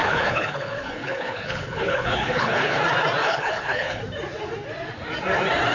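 Audience laughing, loudest at the start, easing off through the middle and rising again near the end.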